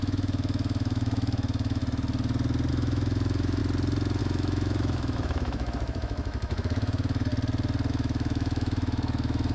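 Yamaha Big Bear 350 ATV's single-cylinder four-stroke engine running as the quad is ridden, its note dipping slightly about halfway through and picking up again.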